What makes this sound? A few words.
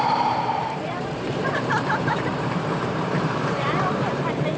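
siren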